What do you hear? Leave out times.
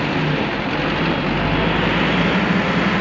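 Diesel engine of a backhoe loader running steadily.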